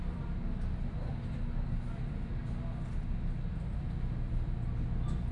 Taipei, Taiwan - At MRT stations